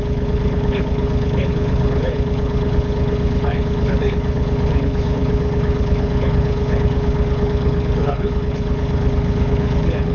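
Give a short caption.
Komatsu WA20-2E wheel loader's 1,200 cc three-cylinder 3D78 diesel engine running steadily at an even speed, heard from inside the cab, with a steady whine over the rapid firing beat.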